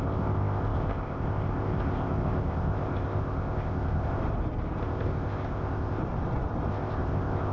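Steady road and wind noise of a car driving along a road, heard from inside the moving car.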